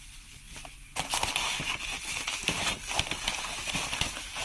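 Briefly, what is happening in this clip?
Plastic bubble wrap crinkling and crackling as it is handled and lifted out of a polystyrene foam packing box.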